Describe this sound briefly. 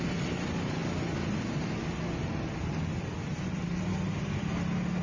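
Road traffic.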